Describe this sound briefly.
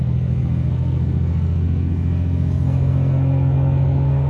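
Inside a Tosa Kuroshio Railway 9640-series diesel railcar under way: the diesel engine and running gear make a steady low drone, its pitch shifting several times as the engine load changes.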